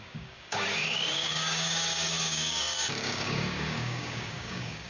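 Corded power saw starting about half a second in, its motor whining up to a high steady pitch as it cuts into the bulkhead panel. After a couple of seconds the pitch drops and it runs on lower, easing off near the end.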